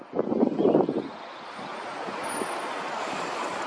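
Wind buffeting the microphone in gusts for about the first second. Then the steady running noise of a Nankai 1000 series electric train coming closer, building slowly.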